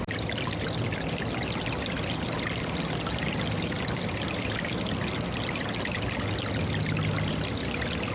1, place des rencontres 26500 bourg-les-valence
10 March 2011, 16:04